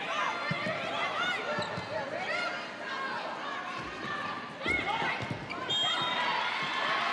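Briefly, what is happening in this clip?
Sneakers squeaking in short chirps on a hardwood volleyball court during a rally, over a murmuring arena crowd.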